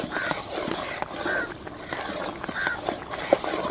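Long metal ladle stirring thick Tirunelveli halwa batter in a black iron kadai, a short scrape about once every second and a bit, with scattered small crackles and ticks.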